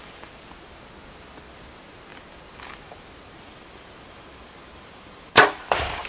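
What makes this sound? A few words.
bow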